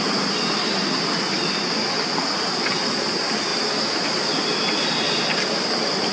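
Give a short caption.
A steady, high-pitched drone of insects that holds unchanged throughout.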